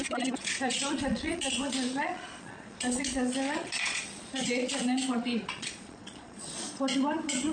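Empty snail shells clicking against one another and against ceramic plates as they are picked through and counted by hand: many light, irregular clinks.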